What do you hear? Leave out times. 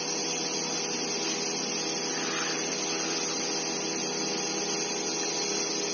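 Electrically maintained tuning fork buzzing steadily, kept vibrating by its make-and-break screw contact and electromagnet coil.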